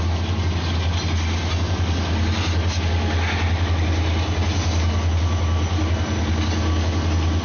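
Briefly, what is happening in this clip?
Norfolk Southern diesel freight locomotive sounding its multi-chime air horn in the grade-crossing pattern, long, long, short, long, over the steady low rumble of the locomotives.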